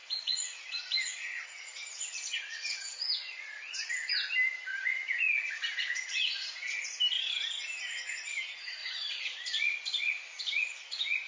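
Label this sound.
birds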